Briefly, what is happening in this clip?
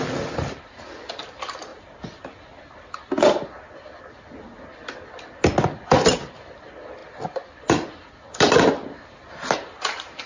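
Small plastic toy trash bins clattering as a reacher-grabber tool grips, lifts and tips them over a plastic wastebasket, with short rattling and rustling stretches as small bits of trash spill in. The clicks and knocks come irregularly, several times throughout.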